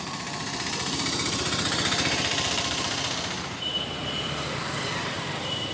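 Road traffic passing on a bridge, with a motorcycle engine close by, its rapid rattling engine noise swelling and then fading about one and a half to three and a half seconds in.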